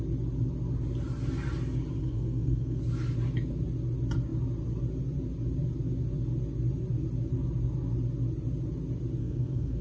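Steady low hum and rumble of room background noise, with two faint soft rustles and a small click about four seconds in.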